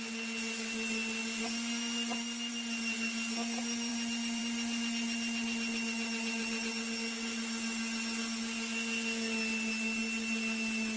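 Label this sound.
sander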